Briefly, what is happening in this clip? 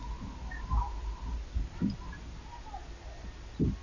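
Computer mouse clicks and keyboard key presses, irregular and scattered, over a low steady hum.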